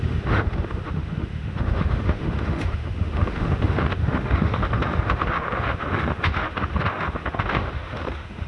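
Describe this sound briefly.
Wind buffeting the microphone on a moving motorbike, over the low steady hum of its engine.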